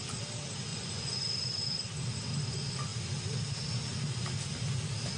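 Crickets trilling steadily at a high pitch over a low rumble, with a few faint short calls lower down.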